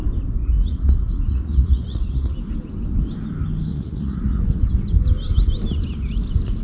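Songbirds chirping and singing in quick, repeated short calls, over an uneven low rumble like wind on the microphone.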